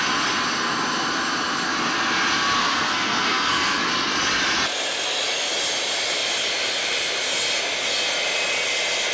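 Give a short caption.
Bosch GCM12SD 12-inch sliding miter saw running and cutting through a wooden block, with a shop vacuum drawing dust off through the chute and hose.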